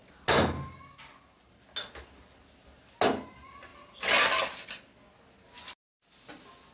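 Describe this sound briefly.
Kitchen items knocking and clinking on a countertop.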